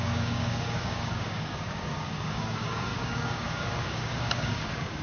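NJ Transit commuter train running along the tracks, a steady low rumble. A brief high squeal comes near the end.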